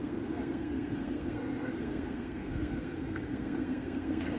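A steady low droning noise with no clear pitch, with a few sharp knocks near the end.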